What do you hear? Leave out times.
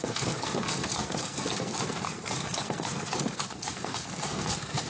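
A harnessed horse's hooves clip-clopping in a steady rhythm on a paved road as it pulls a cart, with the continuous low rumble of the cart rolling along underneath.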